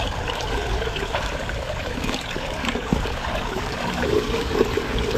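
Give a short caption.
Rainwater runoff running and trickling steadily, with scattered small splashes.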